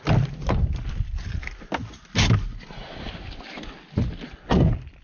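A Jeep's door latch clicks open and the door swings open, followed by several knocks and thumps of someone climbing into the cab, the loudest near the end.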